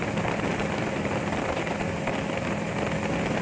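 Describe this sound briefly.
Gyrocopter engine and propeller droning steadily in flight, with wind rushing over the open cockpit and the microphone.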